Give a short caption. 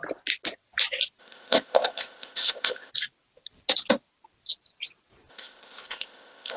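Sticky tape, cardboard tube and paper being handled on a tabletop.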